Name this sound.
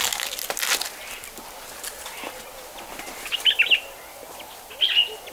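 footsteps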